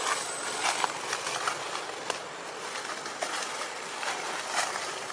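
Outdoor forest ambience: a steady hiss with scattered light clicks and rustles at irregular intervals.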